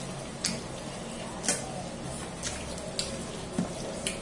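Eating rice by hand from a steel plate: about six short, sharp clicks at irregular intervals as fingers mix and gather the rice, over a steady low hum.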